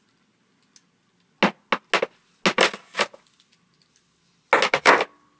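Speaker cable and its connector plugs clicking and knocking against each other and the tabletop as the bundle is handled and set down, in three short bursts of clicks about one and a half, two and a half and four and a half seconds in.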